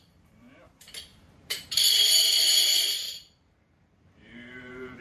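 Avet conventional fishing reel with its clicker engaged, spool spun by hand: a high, even ratchet buzz lasting just over a second, about two seconds in, with the tail of an earlier buzz at the very start and a couple of sharp clicks between. Near the end a man makes a short humming sound.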